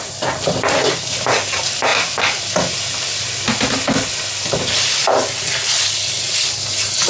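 Diced raw chicken breast tipped into hot oil and onions in a nonstick frying pan, sizzling, while a wooden spoon stirs it with repeated scrapes and knocks against the pan. The sharpest knocks come right at the start and about five seconds in.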